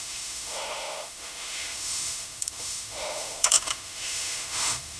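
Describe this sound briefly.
Close-miked eating sounds: scattered sharp clicks and knocks.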